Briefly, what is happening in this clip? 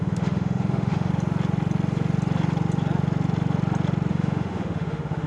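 Small motorcycle engine running at low, steady speed close by, its firing pulses even throughout.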